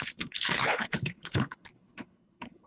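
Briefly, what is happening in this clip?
Wrapper of a baseball trading-card pack crinkling as it is torn open.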